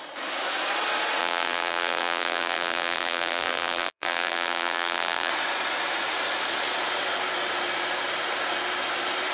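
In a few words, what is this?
electric motor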